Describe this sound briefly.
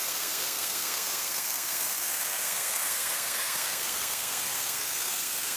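Steady, loud rush of water falling over rocks, like a small waterfall or dam spillway.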